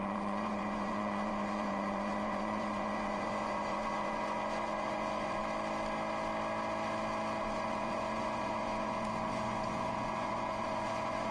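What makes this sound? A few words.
motorcycle engine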